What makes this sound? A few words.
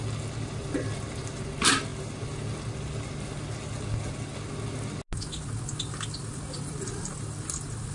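frying food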